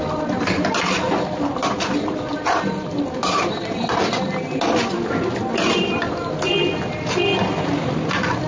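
A ladle stirring a thick mutton curry in a metal kadai, clinking and scraping against the pan at irregular intervals, with a short ringing clink about six seconds in.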